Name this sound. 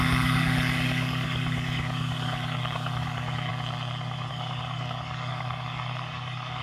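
gyrocopter engine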